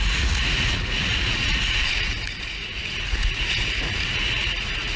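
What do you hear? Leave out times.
Skis sliding down a packed snow trail: the edges scrape and hiss on the snow, swelling and fading with each turn. Underneath is a low wind rumble on the microphone and a few small knocks.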